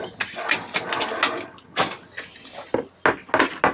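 Irregular sharp clicks and taps, with a quick run of four or five louder ones about three seconds in.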